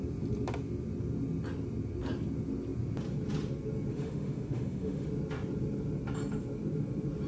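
Steady low hum of machinery in a metal hangar, with scattered light knocks and clicks of tools and metal parts being handled at a helicopter's rotor head.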